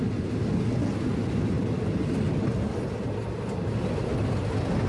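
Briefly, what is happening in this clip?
State Railway of Thailand ordinary passenger train running along the line, a steady rumble of wheels on the rails with occasional clatter, heard from an open carriage window.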